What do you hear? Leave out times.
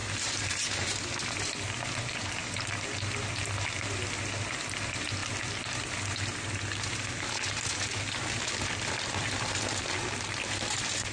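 Steaks frying in hot oil in a pan: a steady sizzle with frequent sharp crackles and spatter pops. A low steady hum runs underneath.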